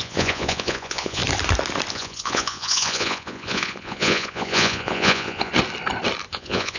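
A Takis tortilla-chip bag crinkling as it is lifted and handled: a dense run of sharp crinkles and crackles.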